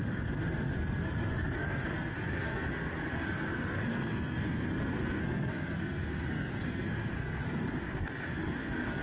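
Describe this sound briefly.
Steady rush of air over a helmet camera's microphone during a parachute descent under an open canopy.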